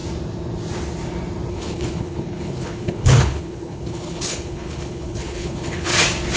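Household handling sounds: one heavy thump about midway, then three lighter knocks near the end, over a steady faint hum.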